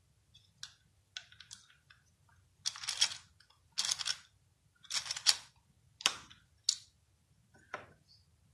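Hard plastic clicking and scraping as the black housing of a LEGO Power Functions M motor is handled and pulled apart by hand. There are about half a dozen short scrapes and clicks, the longest about half a second.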